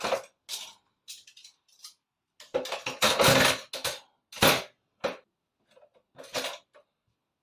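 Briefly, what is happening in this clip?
Stainless-steel cutlery clattering and jangling as handfuls of forks, spoons and knives are put into a stainless-steel cutlery drainer, in repeated bursts with short pauses between.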